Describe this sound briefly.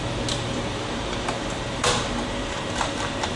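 Sharp clicks and taps of a small screwdriver and fingers on a laptop's plastic bottom case as a screw is worked out.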